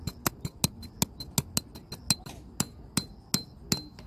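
Hammer driving a tent peg into stony ground to anchor a guy line: a run of quick strikes, each with a short ring, about five a second at first and spacing out over the last couple of seconds.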